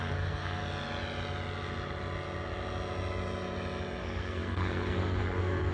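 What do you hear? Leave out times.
Powered paraglider's engine and propeller droning steadily overhead.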